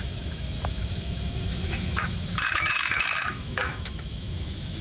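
Portable butane camping stove burning under a small metal pan of cooking oil as it heats, with light metallic clinks of the pan handle against the stove and a brief hiss of about a second a little past halfway. Crickets chirp steadily in the background.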